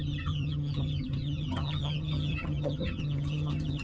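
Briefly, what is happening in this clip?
A flock of young chickens peeping and chirping, many short high calls falling in pitch and overlapping, over a low steady hum.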